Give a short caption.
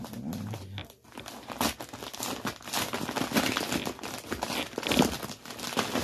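Packaging crinkling and rustling as hands work open a mailer package.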